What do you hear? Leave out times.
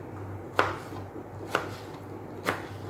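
Kitchen knife chopping mango pieces on a plastic cutting board.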